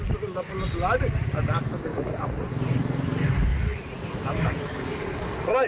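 A man speaking in short stretches over a steady low rumble from a nearby motor vehicle, the rumble strongest for the first four seconds or so.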